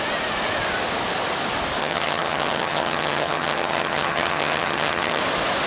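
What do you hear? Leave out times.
Surf washing on the beach.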